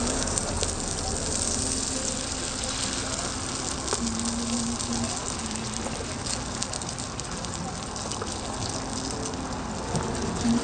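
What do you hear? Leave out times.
Food sizzling steadily on a hot griddle as toast fillings fry.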